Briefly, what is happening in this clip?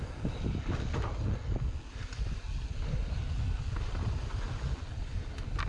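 Wind buffeting the microphone and the rumble of mountain-bike tyres on a dirt trail, with frequent small knocks and rattles from the bike. It starts quiet.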